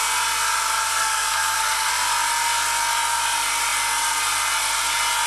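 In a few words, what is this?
friction test rig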